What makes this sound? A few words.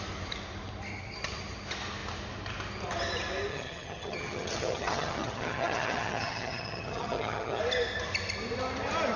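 badminton racket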